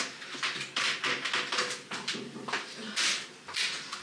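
Irregular knocks, clicks and rustles from shoes and a small shoe rack being handled and shifted about, with a louder scraping rush about three seconds in and a sharp click near the end.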